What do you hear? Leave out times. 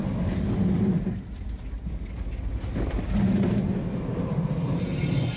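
Work truck's engine heard from inside its cab while racing, surging up and easing off several times over steady road noise.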